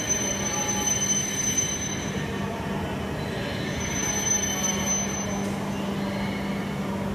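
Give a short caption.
E5 series Shinkansen train running along the platform past the camera.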